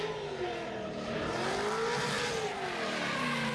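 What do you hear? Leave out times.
Drift car's engine revving hard.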